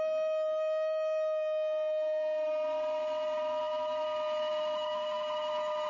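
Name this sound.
conch shell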